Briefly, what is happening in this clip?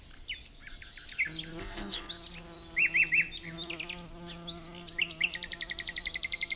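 Songbirds singing, with rapid trills and repeated chirps, over the on-and-off hum of flying insects buzzing close by.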